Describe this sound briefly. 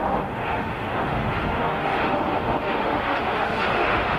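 Airbus A380 taxiing on its four jet engines near idle: a steady, even rush of engine noise.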